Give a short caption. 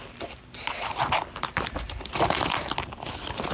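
Clear plastic binder sleeve pages crinkling and rustling as they are flipped and handled, with trading cards sliding against the plastic in irregular bursts.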